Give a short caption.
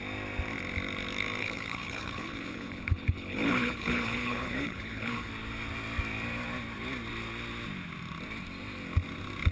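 Off-road motorcycle engine, ridden over a rough trail, revving up and falling back again and again, with frequent sharp knocks and rattles as the bike hits rocks and bumps.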